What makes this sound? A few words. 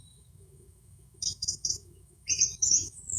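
bird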